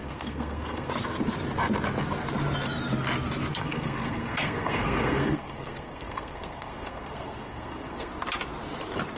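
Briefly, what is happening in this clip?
Plastic air cleaner box lid of a Honda Orthia being fitted over a new panel air filter and clipped shut: a series of sharp plastic clicks and knocks.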